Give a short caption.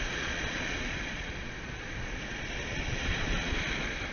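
Calm ocean surf washing onto a beach.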